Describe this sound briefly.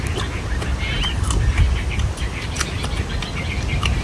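Birds chirping intermittently in the background over a low steady outdoor rumble, with scattered small clicks and crackles from leaves being handled.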